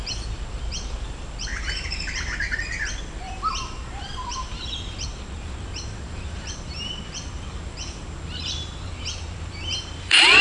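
Birds chirping, a short call repeated about twice a second. Near the end the quadcopter's four Tiger MT2216-9 1100kv brushless motors with APC 9x4.7 propellers start suddenly, far louder than the birds, spinning up with rising whining tones.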